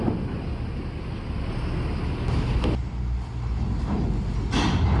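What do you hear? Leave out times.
Mercedes-Benz coach's diesel engine running with a steady low rumble as the coach drives up the steel ramp into a ferry, with a few clunks along the way.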